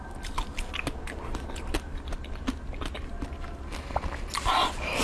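Close-miked mouth sounds of someone chewing a cream-filled dessert: a string of short wet clicks and smacks. A louder, noisier stretch of mouth noise comes near the end.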